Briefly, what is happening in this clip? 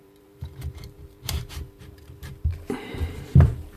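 Metal parts of a magnetic drill being handled and fitted on a workbench.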